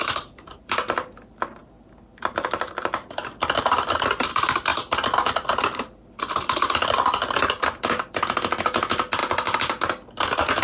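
Fast typing on a mechanical keyboard: rapid key clatter in runs, broken by short pauses.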